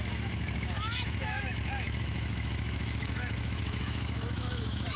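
A parade vehicle's engine running close by, a steady low drone, with people's voices calling out over it.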